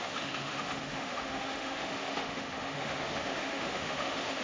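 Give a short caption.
Claas Mega 202 combine harvester working close by: its diesel engine and threshing machinery run steadily while the header cuts standing wheat.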